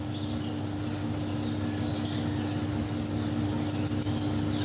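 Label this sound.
junglefowl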